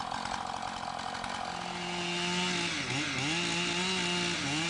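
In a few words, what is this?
chainsaw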